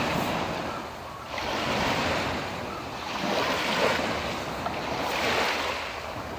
Soundscapes > Nature
37 Pearl Island Rd
small rocky beach sounds in the San Juan islands WA. I recorded this on my iphone 14, voice memo
waves, sea, small